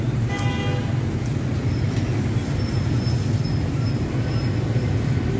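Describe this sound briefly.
Steady low rumble of street traffic.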